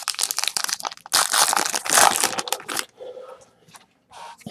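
A trading-card pack's foil wrapper is torn open and crumpled, giving loud crinkling for about three seconds. A few quieter rustles follow.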